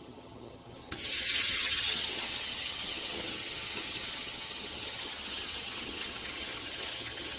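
Buttered bread sizzling in a hot stainless-steel frying pan: a hiss that starts suddenly about half a second in as the bread goes down, is loudest just after, then settles to a steady sizzle.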